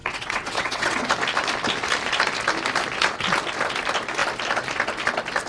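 Audience applauding: many hands clapping together, dying down near the end.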